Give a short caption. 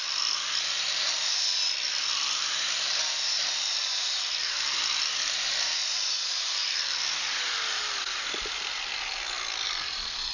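Electric angle grinder running against a rusty VW Beetle brake drum, a steady high whine over continuous scraping as the crust is ground off the drum's surface.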